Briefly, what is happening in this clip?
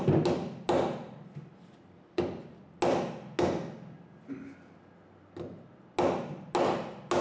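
Red-headed hammer striking a differential carrier to drive it, with its bearing races and shims, into the rear axle housing.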